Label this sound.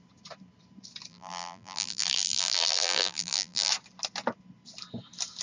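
card pack wrapper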